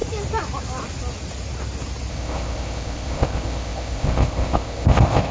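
Thumps of a child landing on a trampoline mat: a few soft ones, then one heavy landing about four and a half seconds in. Faint children's voices near the start.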